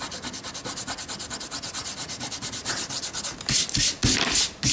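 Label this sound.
hand rubbing paper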